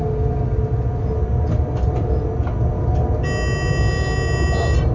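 Electric locomotive running light along the track, heard from the cab: a steady low rumble, with a humming tone that stops under a second in. A few sharp clicks come around two to three seconds in, then a shrill high tone for about a second and a half that cuts off suddenly near the end.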